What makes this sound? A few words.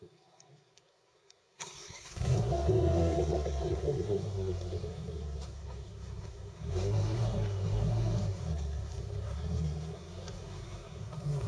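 car exhaust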